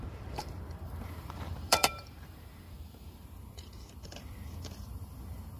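A metal skimmer knocks twice in quick succession against the rim of a bucket with a short metallic ring, shaking off dross skimmed from molten aluminium. Fainter clinks of the skimmer come before and after, over a low steady hum.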